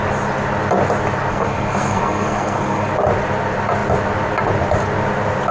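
Wooden spatula knocking and scraping against an aluminium pot while stirring chicken pieces, with about eight sharp, irregular knocks, the loudest about a second in, over a steady hum.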